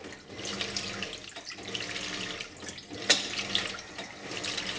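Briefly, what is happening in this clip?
Simpson Esprit 550 top-load washer agitating a full load of clothes in water.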